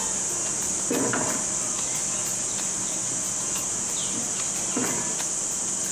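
Steady high-pitched chirring of insects, with two short knocks about half a second in and about four and a half seconds in as the baby mangoes are handled.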